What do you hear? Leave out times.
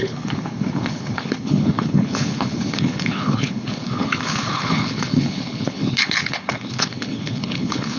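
Wood campfire crackling, with sharp pops and snaps scattered irregularly throughout.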